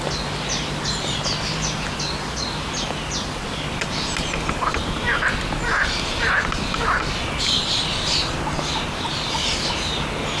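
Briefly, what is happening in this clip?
Waterfowl calling.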